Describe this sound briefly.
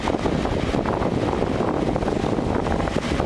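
Bobcat compact excavator's diesel engine running steadily close by.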